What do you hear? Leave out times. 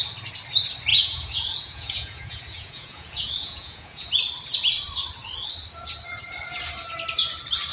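A busy chorus of songbirds: many short, quick, falling chirps with scattered lower calls, over a steady faint high whine.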